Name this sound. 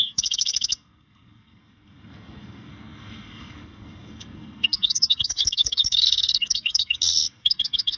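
goldfinch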